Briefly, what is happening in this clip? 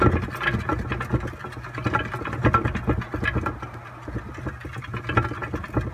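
Rain pattering.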